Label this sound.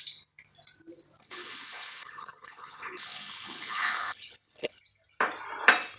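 frying oil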